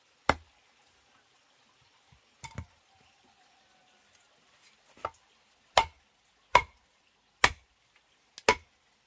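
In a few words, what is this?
chopping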